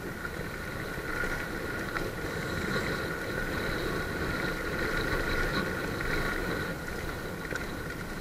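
Mountain bike rolling fast down a dirt, leaf-covered trail: steady tyre and trail noise with a faint high whir, growing louder in the middle.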